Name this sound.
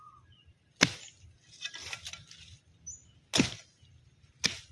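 machete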